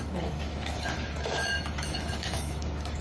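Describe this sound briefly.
Boiled crawfish shells clicking and clinking against a glass bowl as a hand digs through the pile. The clicks are irregular.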